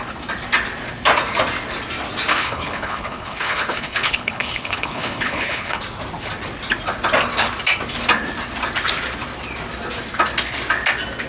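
Hahn's macaw making its imitation of a kissing sound: scattered short smacks and clicks, a few louder ones in the second half.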